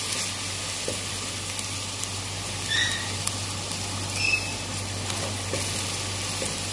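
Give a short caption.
Chopped onions frying in hot oil in a pot, a steady sizzle with the light scrapes and taps of a wooden spoon stirring them.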